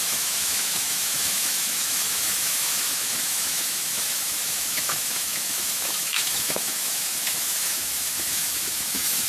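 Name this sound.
dragged brush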